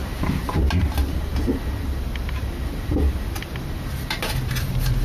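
A few light clicks and knocks from a homemade metal body stand for 1:10 RC cars, square tube, rods and wheels, being picked up and handled: a small cluster about a second in, one near three seconds and two more around four and a half seconds.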